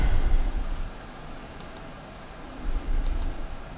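A few faint, sharp clicks, near two seconds in and twice just after three seconds, over low bumps of movement at a desk microphone.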